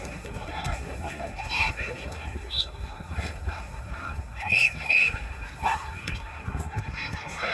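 Scattered, overlapping voices of players and sideline spectators calling out across an outdoor soccer field, with two short high-pitched calls about four and a half seconds in. A low rumble runs underneath.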